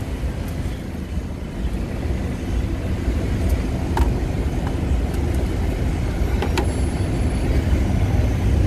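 Steady low rumble of road traffic on a busy street, growing a little louder toward the end. A few faint clicks come from the phone being handled over a metal tabletop.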